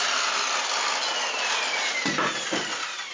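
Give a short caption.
Handheld circular saw cutting through a stack of MDF boards in one long pass.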